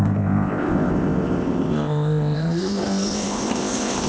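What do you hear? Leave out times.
Turbocharged GMC Envoy's 4.2-litre inline-six accelerating hard.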